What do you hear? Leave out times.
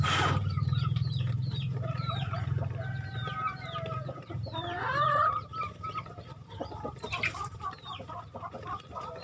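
Chickens clucking.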